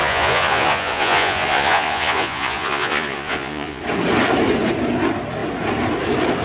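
Eurofighter Typhoon's twin EJ200 turbofans heard from the ground as a fighter jet flies overhead: a loud rushing jet noise full of crackle, getting louder and deeper about three and a half seconds in.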